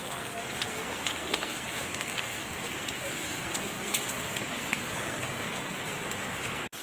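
Light rain pattering on forest foliage: a steady hiss with scattered small ticks. It drops out for an instant near the end.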